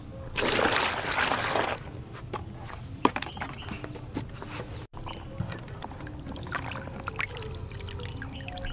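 Water pouring into a plastic bowl of canned green peas for about a second and a half, followed by small splashes and drips as hands swish and scoop the peas to rinse them.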